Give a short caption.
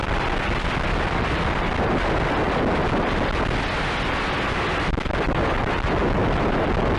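Go-kart engine running through a lap, heavily buffeted by wind on the kart-mounted microphone; very loud and steady throughout.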